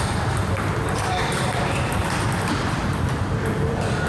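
Table tennis ball in a practice rally: a string of sharp, hollow ticks from paddle hits and bounces on the table, coming at an uneven pace about every half second.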